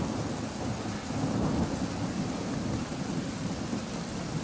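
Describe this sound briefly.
Heavy rain pouring steadily in a thunderstorm.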